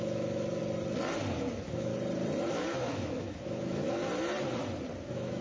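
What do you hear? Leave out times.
Ducati V4 race superbike engine idling steadily.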